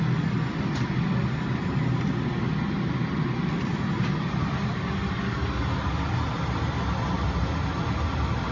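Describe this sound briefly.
Steady rushing air noise in an airliner lavatory, from the ceiling fresh-air vent blowing into the room over the aircraft cabin's low rumble.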